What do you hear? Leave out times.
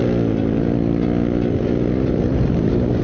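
Dirt bike engine running at riding speed, its revs dropping off and picking up again a couple of times with the throttle.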